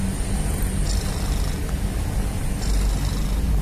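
Domestic cat purring steadily, a low continuous rumble.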